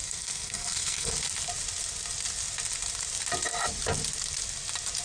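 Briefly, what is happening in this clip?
Sliced kebab meat sizzling in a non-stick frying pan, with tongs scraping and clacking against the pan now and then as pieces are picked up.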